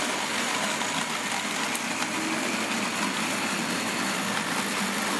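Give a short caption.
Tri-ang 00 gauge model locomotives running on the layout: a steady whirring of their electric motors and gears with the rumble of wheels on the track, the hum rising and falling slightly as the trains pass.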